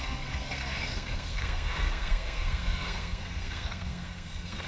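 Wind buffeting the microphone of a moving skier, a steady low rumble, over the hiss of skis sliding on groomed snow.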